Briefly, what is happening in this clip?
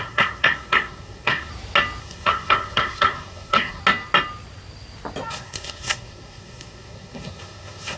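Steel bricklaying trowel tapping bricks down into the mortar.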